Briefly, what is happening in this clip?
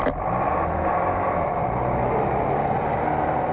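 GAZ-66 truck engine running under load as the truck churns through deep mud, its revs wavering up and down.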